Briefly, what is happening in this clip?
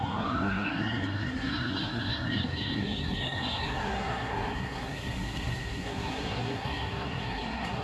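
FDNY ladder truck's sirens sweeping up and down in pitch.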